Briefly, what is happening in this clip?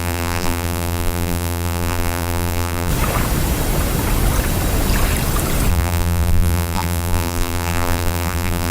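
Gentle ocean surf on a beach: a quiet, steady low rumble with faint fizzing and trickling of water.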